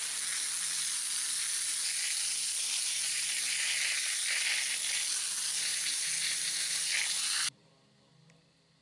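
A jet of water hisses as it sprays onto a soil-caked aluminium anthill cast, washing the dirt off. The hiss starts suddenly just after the start and cuts off abruptly about seven seconds in.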